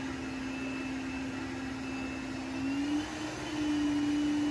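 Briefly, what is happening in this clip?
Suction motor of an iLife B5 Max robot vacuum running with a steady hum and a fainter high whine.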